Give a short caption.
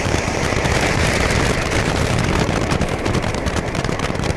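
Two small 'Pyro Head' youth-firework fountains spraying sparks.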